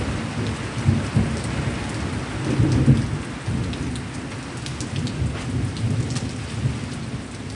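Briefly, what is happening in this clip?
Heavy rain falling steadily.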